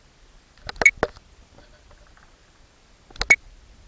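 Short sharp knocks in two quick pairs, one about a second in and another about three and a half seconds in, over a faint low background.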